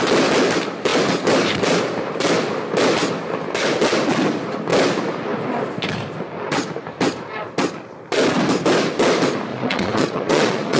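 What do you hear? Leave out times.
Celtic Fireworks Fantastic dump cake firing a loud, dense barrage of rapid bangs that barely pauses.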